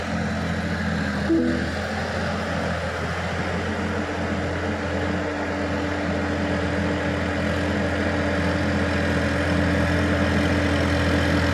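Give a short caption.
Sonalika DI-50 RX tractor's diesel engine running steadily under load as it drags a rotary tiller through deep paddy mud.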